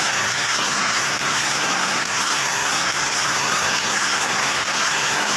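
Powerloom weaving at full speed: a steady, dense mechanical clatter of the shuttle and beating sley.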